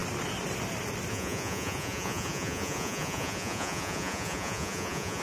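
Steady rain falling on paving and the street, an even hiss with no distinct drops or strokes.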